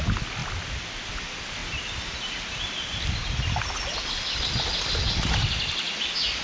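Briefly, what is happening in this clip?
Braca VII Max carbon kayak paddle taking strokes in calm water, each blade entry a short splash, over low gusty wind rumble on the microphone.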